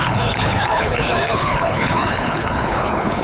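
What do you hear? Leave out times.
Several voices shouting and calling across a youth soccer match, overlapping one another.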